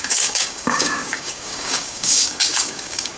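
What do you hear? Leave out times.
Foil mayonnaise sachet being torn open and worked between the fingers: a string of irregular crinkles and small crackles.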